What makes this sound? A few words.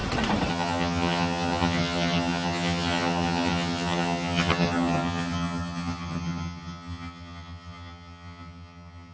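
train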